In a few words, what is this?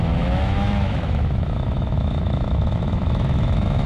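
paramotor engine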